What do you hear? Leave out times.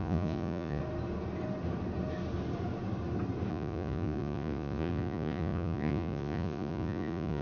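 Electric suburban train running along the track, heard from on board: a steady rolling rumble with a few scattered clicks from the wheels over the rails.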